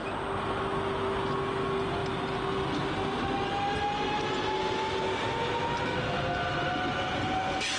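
CP stainless-steel electric multiple unit running past on the curve: wheel-and-rail rumble with a motor whine that climbs slowly in pitch as the train gathers speed. A short hiss comes near the end.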